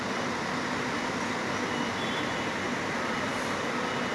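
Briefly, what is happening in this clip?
Steady diesel running of a double-decker long-distance coach moving slowly across a wet bus-terminal lot.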